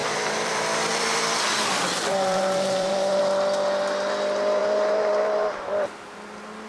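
Rally car engine pulling hard on a gravel stage. The note breaks briefly about two seconds in, then climbs slowly and cuts off sharply about six seconds in as the throttle is lifted.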